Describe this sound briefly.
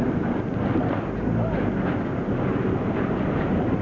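Auto-rickshaw (tuk-tuk) engine running steadily as it drives along, heard from inside the open cab.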